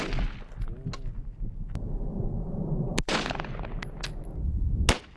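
AR-15 rifle fired in single shots: three loud cracks a few seconds apart, plus a fainter crack, with lighter metallic clinks between them.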